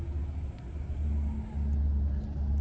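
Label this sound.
rumble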